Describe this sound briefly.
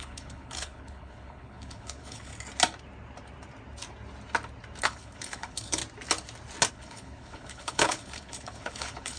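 Irregular sharp clicks and taps of a small knife and hands on a clear plastic tub, some coming in quick clusters, over a steady low hum.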